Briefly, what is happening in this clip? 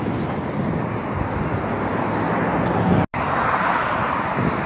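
Steady outdoor traffic noise from passing vehicles, with some wind on the microphone.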